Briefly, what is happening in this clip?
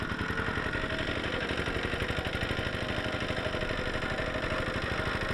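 The single-cylinder diesel engine of a two-wheel walking tractor running steadily as it pulls a trailer, a rapid even pulsing.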